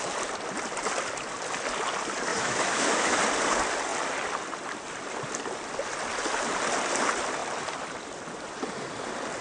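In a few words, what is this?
sea waves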